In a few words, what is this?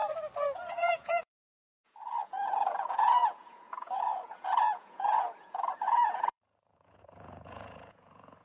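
cow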